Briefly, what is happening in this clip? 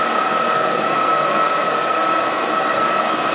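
Metal lathe running under power during a single-point threading pass, with a steady whine from the machine.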